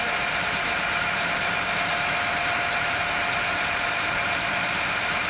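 Diesel engine of a stopped coach bus idling steadily, a continuous even running sound with a faint steady tone over it.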